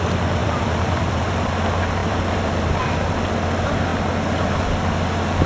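Flooded creek running high and fast, a steady rush of water with a small cascade spilling over a concrete ledge.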